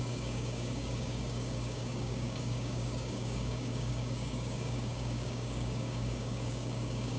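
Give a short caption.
Steady hum and even hiss of a running fan motor, unchanging the whole time.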